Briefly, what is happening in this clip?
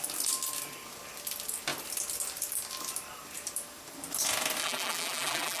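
Shower water running in a shower stall, a steady spraying hiss.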